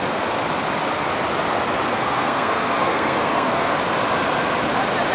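Steady road traffic noise from cars on a busy road: an even rush of tyres and engines, with no single vehicle standing out.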